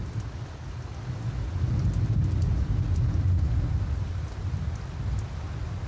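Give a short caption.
Steady rain falling through a thunderstorm, with thunder rumbling low throughout.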